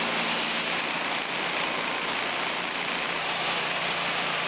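Steady, loud rushing hiss of water spraying as flood mud is washed out.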